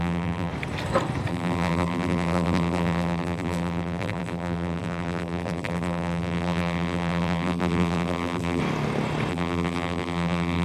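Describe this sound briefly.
Honda CG 125's single-cylinder four-stroke engine running steadily under way, with wind rushing over the helmet-mounted microphone.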